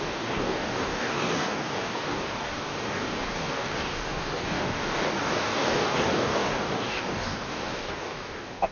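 Ocean surf washing onto a beach, a steady rush of water that swells twice, then fades out and cuts off just before the end.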